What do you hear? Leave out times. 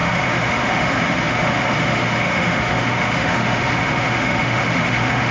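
Drill-press mill running a gear cutter through an HDPE gear blank, a steady machine whine with cutting noise.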